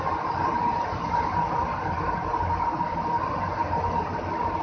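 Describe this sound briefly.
MRT-3 ČKD Tatra light rail train moving slowly along the platform.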